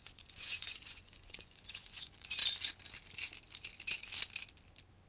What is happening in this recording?
keys jingling
bunch of 14 old keys being drawn and jingling, recorded on Zoom H2
metal, clank, jingling, clink, keys, clatter